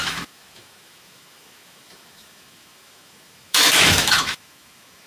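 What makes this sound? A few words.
glue joint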